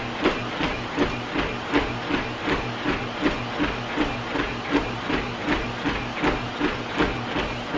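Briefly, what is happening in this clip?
Best Choice Products 800W folding electric treadmill running under a jogger.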